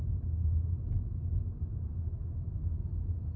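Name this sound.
car interior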